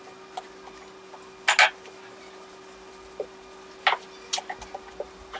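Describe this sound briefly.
Wooden rolling pin rolling out dough on a kitchen counter: irregular sharp knocks and clicks as the pin and hands move and press the dough, over a faint steady hum.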